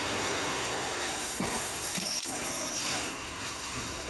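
Steady outdoor background noise, with one sharp knock about one and a half seconds in and a couple of fainter clicks soon after.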